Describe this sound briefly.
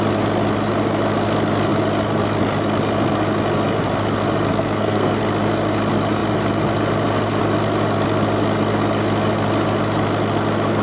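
Tractor engine running steadily at a constant speed, heard close up from on board a moving tractor, with a continuous low hum and no revving.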